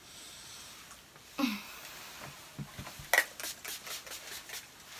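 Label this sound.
perfume spray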